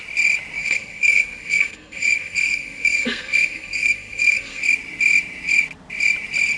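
Cricket chirping in an even rhythm, a high trill repeating about two to three times a second, with a brief break near the end. A few light clicks are also heard.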